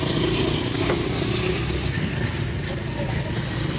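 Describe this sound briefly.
A steady low mechanical rumble, with a few faint ticks.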